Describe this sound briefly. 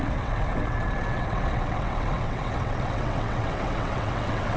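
The Mack EM6-250L 11.0-litre inline-six diesel of a 1989 Mack RD690S mixer truck running steadily as the truck drives slowly, growing a little louder as it goes on.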